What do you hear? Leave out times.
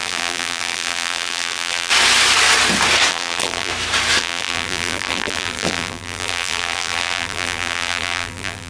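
Cat litter being poured from a plastic bag into a plastic litter box, a long rustling hiss that rises and falls with the pour, with the bag crinkling.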